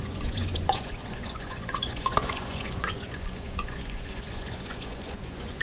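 Blueberry vinegar pouring in a thin stream from a glass jar through cheesecloth in a sieve. It makes a faint trickle, with scattered small drips and ticks as the steeped berries drop onto the cloth.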